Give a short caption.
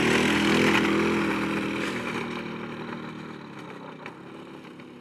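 Keeway 150 quad bike's single-cylinder engine revving as it rides past, fading as it moves away.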